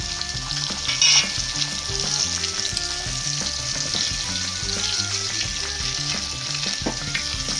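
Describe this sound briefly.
Pieces of lambuka (mahi-mahi) frying in hot oil in an iron pan over a wood fire, a steady sizzle throughout. A few sharp crackles cut through it.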